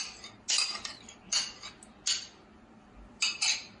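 Metal kitchen tongs clinking against ceramic bowls while yogurt is scraped from one bowl onto chicken pieces: a string of sharp, irregular clinks, some in quick pairs.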